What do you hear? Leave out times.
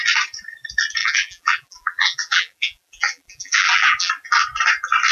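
Foil Magic.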